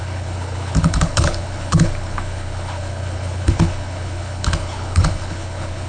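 Computer keyboard being typed on: small groups of key clicks a second or so apart, over a faint low steady hum.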